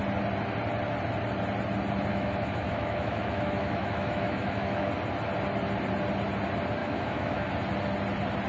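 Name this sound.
ship engine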